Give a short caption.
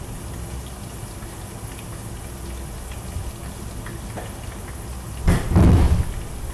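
Hot oil sizzling steadily as french fries deep-fry in a pan on a gas burner.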